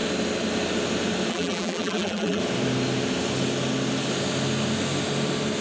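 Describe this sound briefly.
Airbus A320neo jet engines running at low power.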